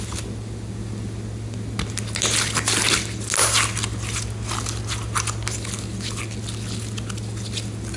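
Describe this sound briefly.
Hands handling a red slime and its plastic tub: scattered clicks, crackles and crinkling from the container and the sticky slime as it is pulled out, squeezed and pressed down, with a few louder snaps.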